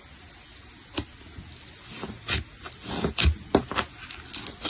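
Fingers pressing into a tub of thick white slime, giving scattered sticky pops and crackles. They come sparse at first, then thicker and louder, with the loudest pop just before the end.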